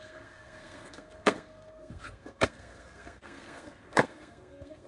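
Skateboard on a concrete skatepark: three sharp cracks of the board popping and slapping down, spread over a few seconds, over the low sound of wheels rolling on concrete.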